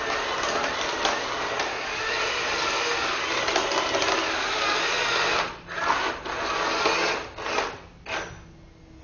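Tamiya twin-motor gearbox driving a homemade model Sherman tank: its small electric motors and plastic gears whir steadily, then about five and a half seconds in it stops and starts in several short bursts before dropping away near the end.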